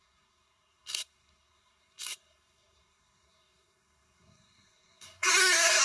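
Horn of a Greater Anglia Class 755 train sounded in one blast of about a second, a chord of several tones, as the train approaches a level crossing. Two sharp clicks come before it and two more near the end.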